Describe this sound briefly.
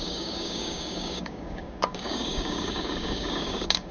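Compressed air hissing out of a hand-held powder-coating gun as it sprays powder, in four bursts that start and stop sharply as the trigger is pulled and released.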